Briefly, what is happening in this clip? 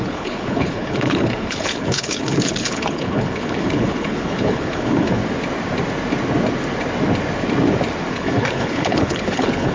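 Rain falling steadily on a stopped car, heard from inside the cabin.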